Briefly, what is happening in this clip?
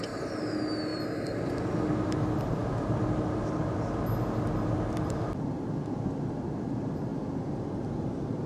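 Road noise of a moving car heard from inside the cabin: a steady rush with a low hum.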